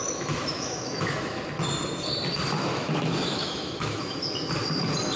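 Basketball game sounds: the ball bouncing on the court in repeated knocks, with many short, high sneaker squeaks from players' shoes on the floor, in a reverberant gym hall.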